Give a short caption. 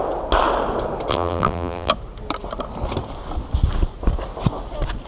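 Shotgun firing at clay targets in two pairs.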